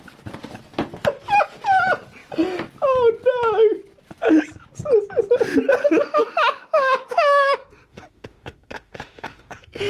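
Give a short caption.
People laughing hard in repeated fits, with short rustling noises between the bursts.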